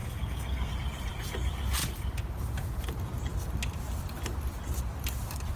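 A hand-lever grease gun is being pumped into the spindle's grease fitting on a Snapper Comet mower deck, giving scattered clicks, with a sharper click about two seconds in. A steady low rumble sits underneath.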